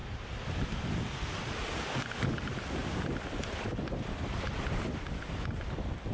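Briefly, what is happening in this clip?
Whitewater rapids rushing and churning around a canoe as it runs through them, steady and loud, with heavy wind buffeting on the microphone.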